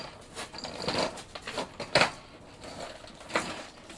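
Wooden chair being moved across a stone patio: a handful of knocks and scrapes, the loudest about two seconds in.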